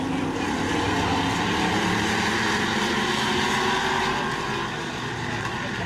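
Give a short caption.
A pack of street stock race cars running around a short oval track, their engines' pitch rising and falling several times as the group comes around.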